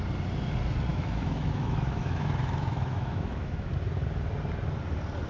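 Street traffic of motorcycles and motorcycle tricycles: small engines running in a steady low rumble as they pass.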